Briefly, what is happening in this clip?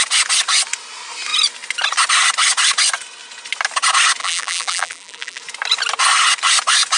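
Hand plane set to a coarse cut shaving the edge of a long mahogany plank.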